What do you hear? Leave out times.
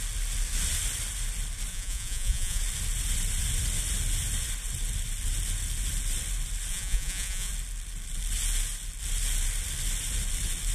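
Strong wind buffeting an action camera's microphone: a steady low rumble under a high hiss.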